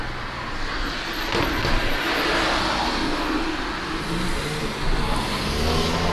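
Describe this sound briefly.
A small car driving past on a wet road, its tyres hissing on the wet surface over a low engine hum.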